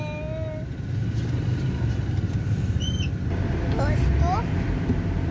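Steady low rumble of a car heard from inside its cabin, broken by a few short snatches of a high voice.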